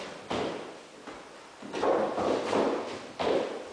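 Dancers' shoes striking and scuffing a wooden floor in Charleston steps, five or six footfalls a little under a second apart, each with a short echo.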